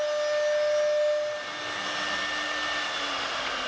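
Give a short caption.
CNC router spindle cutting a wood board: a steady high whine over the rasp of the bit in the wood.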